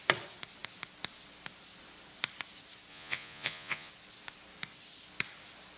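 Chalk writing on a chalkboard: faint, irregular sharp taps and short scrapes as a few characters are written by hand.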